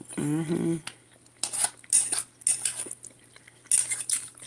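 Metal fork scraping and clinking against a glazed ceramic plate as food is scooped up, several sharp strokes over about three seconds.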